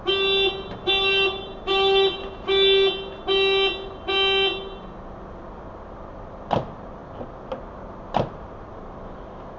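VW New Beetle's anti-theft alarm going off, sounding the car's horn in six even honks, a little more than one a second, then stopping. The alarm is triggered by opening the door while the car is locked and armed, which shows the alarm works. Two sharp knocks follow a couple of seconds later.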